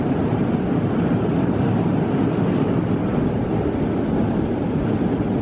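Newly installed grain bucket elevator leg and its conveyors running empty, a steady, loud mechanical noise with no changes.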